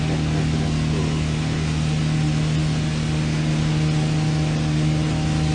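Small fishing boat's motor running steadily, a constant even hum.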